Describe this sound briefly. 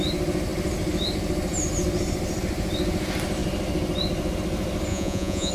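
PKP Intercity ED160 (Stadler FLIRT) electric multiple unit rolling past on the rails.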